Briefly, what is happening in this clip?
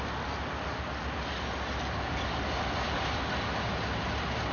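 Diesel freight locomotives idling close by.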